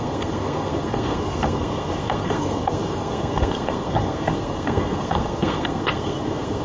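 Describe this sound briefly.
Glass test tubes and beakers clinking lightly as they are handled: a dozen or so short, irregular ticks over a steady background hiss.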